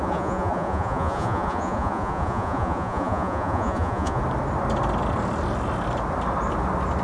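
Steady outdoor background noise, an even low rush, with a few faint, short high chirps.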